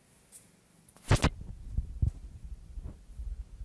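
Handling noise from a handheld phone microphone: two loud thumps about a second and a quarter in, then a low rumble with a few softer knocks, and a sharp click near the end.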